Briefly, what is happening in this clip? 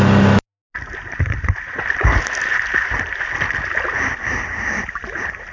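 A motorboat's engine running steadily at towing speed over the rush of its wake.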